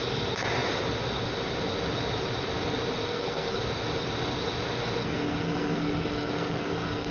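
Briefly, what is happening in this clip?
TIG welding arc on 3 mm steel: a steady buzzing hiss with held tones.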